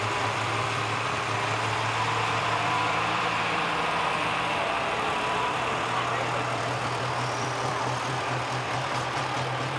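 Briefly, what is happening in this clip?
Pro stock pulling tractor's turbocharged diesel engine running at a fast idle with a steady drone.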